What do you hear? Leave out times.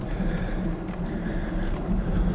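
Steady wind and road noise from a bicycle climbing a road hill.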